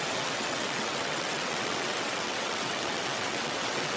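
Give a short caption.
Creek rapids rushing steadily over rocks, with the creek running high after flood rains.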